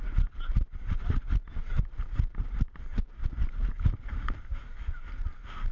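Footfalls of a person moving on foot, jolting a body-worn camera with each stride: a steady run of dull thuds, about two to two-and-a-half a second, with the rustle of movement on the microphone and faint voices.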